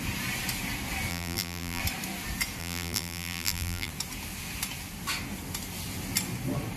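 Spanner and bolts being worked on an engine: irregular sharp metallic clicks and clinks, about one or two a second, over a steady low hum.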